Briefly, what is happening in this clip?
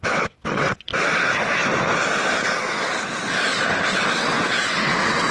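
Compressed-air blow gun hissing into a drilled hole in a stone wall, blowing out the drilling dust. A string of short blasts comes first.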